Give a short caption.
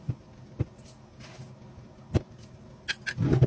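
A utensil scraping and tapping against a mixing bowl as soft cream cheese is mashed and stirred by hand.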